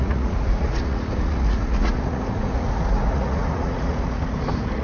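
Steady road traffic noise with a car engine running, an even rumble with no single event standing out.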